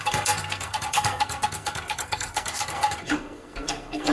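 12-ton hydraulic shop press being hand-pumped on its bottle jack as the die bends quarter-inch steel plate: a fast run of clicks that stops about three seconds in.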